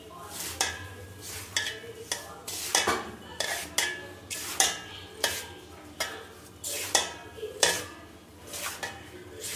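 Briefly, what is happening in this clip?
Hands rubbing ghee into dry flour in a bowl, a dry scraping with many short, irregular scuffs and taps as the fingers work against the bowl. This is the rub-in stage of flaky kachori dough.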